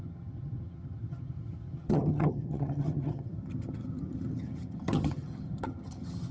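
A steady low hum with several sharp knocks: a loud pair about two seconds in and another pair about five seconds in.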